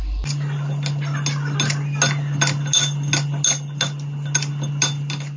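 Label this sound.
forks on glass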